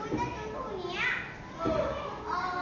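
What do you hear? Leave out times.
Children's voices and chatter in a classroom.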